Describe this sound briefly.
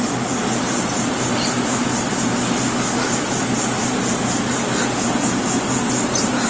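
Insects chirping in a high, rapid, evenly pulsing trill that runs on without a break, over a faint low hum.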